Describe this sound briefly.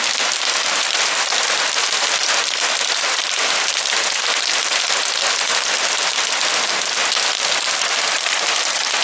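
Thunderstorm rain falling steadily: a dense, even hiss of countless small drop impacts.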